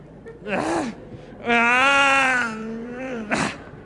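A man's wordless cry of strain, drawn out for about two seconds, with a shorter falling grunt before it and a sharp breath at its end. It comes as he pulls a flower stem out of a tightly packed floor arrangement.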